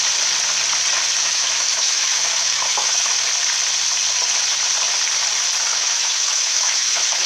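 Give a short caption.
Whole chicken frying in hot oil in a metal pot: a steady sizzle, with a few faint knocks as a metal utensil turns the bird against the pot.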